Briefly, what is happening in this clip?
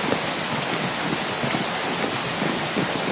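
Steady rain falling, with many single drops striking sharply close by on an umbrella held overhead.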